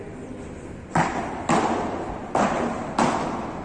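Beach tennis paddle rackets hitting the ball back and forth in a fast rally: a string of five sharp pocks about half a second to a second apart, the first, the serve, the loudest. Each hit rings briefly in the large indoor hall.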